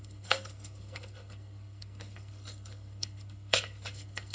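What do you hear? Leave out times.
Flat screwdriver prising a clear plastic headlight lens off its grey plastic housing, the bitumen-rubber glue only starting to give.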